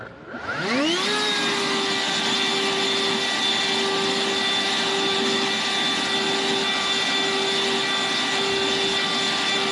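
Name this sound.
leaf blower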